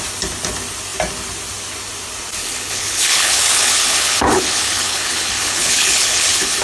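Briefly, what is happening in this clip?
Onions and spice paste frying in an aluminium karahi, stirred with a wooden spoon that knocks and scrapes against the pan.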